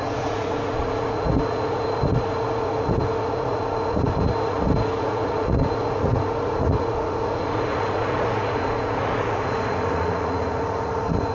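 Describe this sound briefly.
Vacuum cleaner running steadily through a hose wand, sucking cotton balls, glitter and paper confetti off a carpet, with irregular sharp clicks and clatters as pieces rattle up the tube.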